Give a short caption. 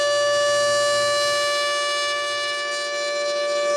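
Thunderbolt 1000 rotating civil defense siren sounding a steady, unwavering-pitch tone at full speed during a test. Its loudness swells and dips gently as the turning horn sweeps toward and away.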